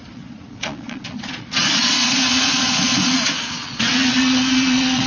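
Cordless power drill unscrewing the case screws of a G3 iMac. A few light clicks, then the motor runs steadily for about two seconds, stops briefly, and runs again for about a second and a half.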